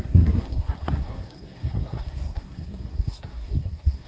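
Handling noise from a phone microphone: irregular low bumps and rubbing as the phone is moved about, with faint voices underneath.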